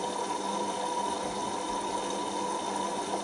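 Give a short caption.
Hoover Optima OPH714D washing machine in its drain and dilution rinse. The drain pump runs with a steady whine.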